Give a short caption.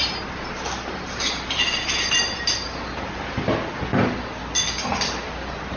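Small metal hardware and tools clinking as they are handled, in a few short rattling clusters.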